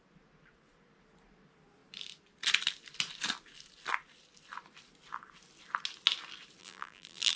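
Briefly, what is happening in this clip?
Hands crushing dry, brittle soap curls, making rapid crisp crunches in three runs.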